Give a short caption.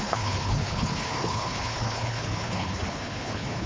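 Subaru Impreza WRX STI's turbocharged flat-four (boxer) engine being revved with the car parked.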